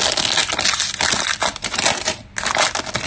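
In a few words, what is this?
card pack wrapper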